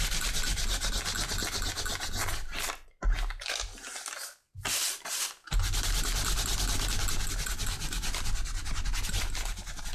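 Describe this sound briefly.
A cloth-covered block is rubbed back and forth in rapid strokes over stamped leather, block dyeing so the dark dye lands only on the raised flat surface.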